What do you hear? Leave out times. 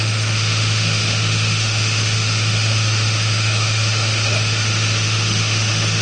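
A rigid-hull inflatable rescue boat under way at steady speed: the engine's constant drone under a steady rush of wind and water from the hull's wake.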